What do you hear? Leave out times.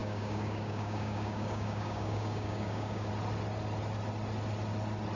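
Rotax 670 two-stroke twin engine and propeller of a Kitfox 3 light aircraft running steadily in flight, a loud, even drone with a deep hum, heard from inside the cockpit.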